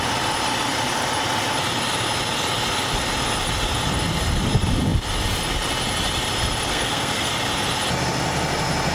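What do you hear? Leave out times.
Engine running steadily with a constant whine over a broad drone.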